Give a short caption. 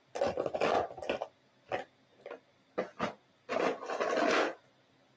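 A tube of dark brown watercolor paint being handled and paint worked in the palette: several short, irregular bursts of rubbing and scraping, with a few single clicks in between.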